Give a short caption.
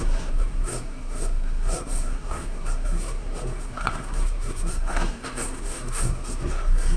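Graphite pencil scratching on sketchpad paper in many quick, short, irregular strokes while sketching curly hair.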